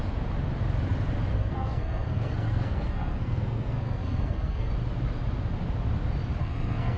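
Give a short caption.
Street traffic: motor vehicle engines giving a steady low rumble, with faint voices of people nearby.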